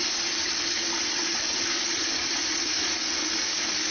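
Bathroom tap running steadily into a sink, with a faint steady low hum underneath.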